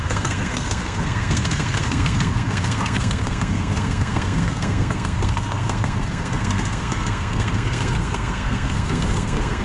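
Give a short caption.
A miniature park train heard from its passenger car while running: a steady low rumble of the train and its wheels on the track, with a thin steady whine.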